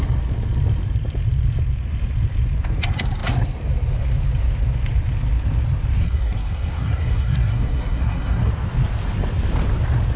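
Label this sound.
car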